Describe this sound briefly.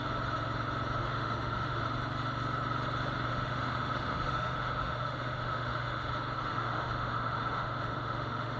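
Motorcycle engine running steadily at cruising speed.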